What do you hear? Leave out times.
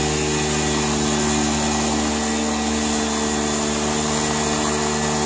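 Small lawn mower engine running steadily with its blade cutting grass, on a remote-controlled tracked mower.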